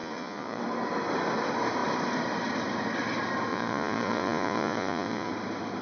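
Cars of a BNSF manifest freight train rolling past: a steady rush of steel wheels on rail that swells about half a second in and eases slightly near the end, with a faint steady wheel whine over it.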